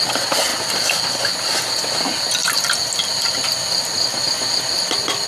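Water dripping and splashing off a folded jack-leaf cup back into a shallow plate of water as the cup is dipped and lifted out, with a few sharper light clicks near the end.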